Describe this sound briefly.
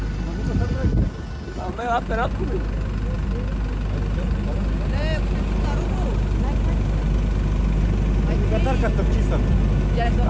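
Steady low rumble of idling engines that grows gradually louder.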